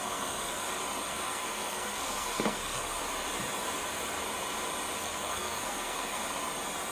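Jeweller's torch flame hissing steadily while heating a silver ring on a soldering block to flow eutectic silver solder. A faint knock about two seconds in.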